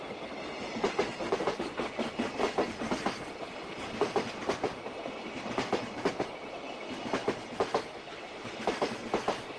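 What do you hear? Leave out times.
JR Freight container train's flat wagons rolling past.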